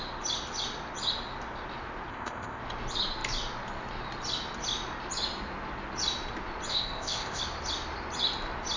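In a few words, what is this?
computer mouse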